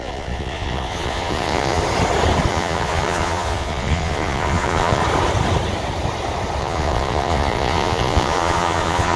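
Surf on a sandy beach: small waves breaking and washing up the shore in a continuous rush that swells about a second in.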